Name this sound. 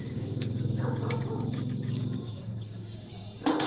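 engine hum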